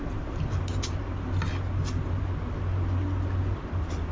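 Spoon and fork clicking against plates a few times during a meal, over the steady low hum of an electric fan.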